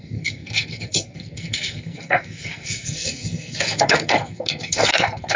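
Sublimation transfer paper crinkling and rustling as it is peeled off a freshly heat-pressed sequin pillow cover and lifted away. The irregular crackles are sparse at first, then come thicker and louder over the last two seconds.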